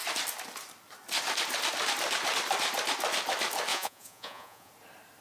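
Shaker bottle of milk and whey protein powder being shaken hard, the liquid sloshing and clacking in a fast, even rhythm. A short shake comes first, then steady shaking that stops about three and a half seconds in.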